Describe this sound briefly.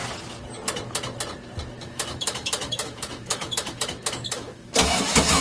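Car engine running loud with a fast, uneven pulse.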